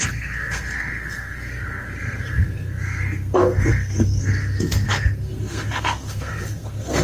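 Crows cawing repeatedly in the background. Scattered sharp clicks and knocks run through it, the loudest about three and a half seconds in.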